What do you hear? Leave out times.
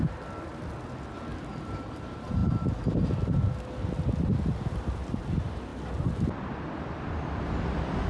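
Road traffic going by.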